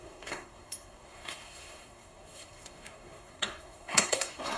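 Scattered metallic clinks and knocks as the crankshaft of a Yamaha YZ125 two-stroke engine is worked out of its split crankcase, with a short metallic ping about a second in and a loud cluster of clatter near the end. The parts come apart easily because they are coated in assembly lube.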